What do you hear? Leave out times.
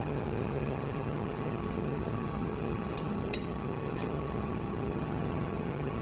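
Metal clinks and clanks as short steel pipe pieces and copper tubes are set down and arranged on firebricks.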